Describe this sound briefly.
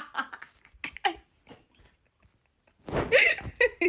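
A girl's voice close to the microphone, talking and laughing in short bursts.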